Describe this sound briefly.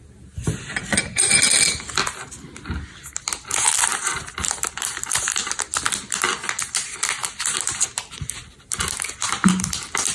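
Foil booster-pack wrapper being torn open and crinkled by hand.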